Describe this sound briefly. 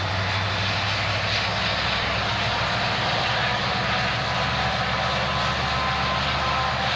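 Freight train of autorack cars rolling by with a steady rumble of diesel locomotive engines and a continuous rush of wheels on rail.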